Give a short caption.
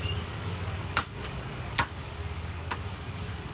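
Steady low rumble of street traffic.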